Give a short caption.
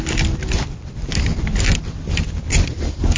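Irregular small clicks, rattles and rustles of handling noise as a handheld phone is carried while walking.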